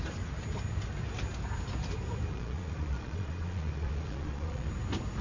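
Steady low rumble and hiss of a Boeing 787-10 airliner's cabin air and ventilation, with a few faint light clicks.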